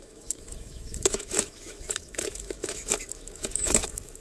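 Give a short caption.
Small birds at a plastic-bottle feeder of sunflower seeds: several bursts of wing flapping, with scrabbling, pecking and tapping on seeds and plastic. A few faint high chirps come between the bursts.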